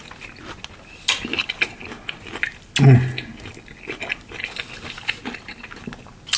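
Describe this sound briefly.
Close-miked eating sounds: chewing and biting on a corned beef sandwich and a dill pickle spear, with wet mouth clicks and a few sharper crunches. Several short, low closed-mouth hums come through between bites.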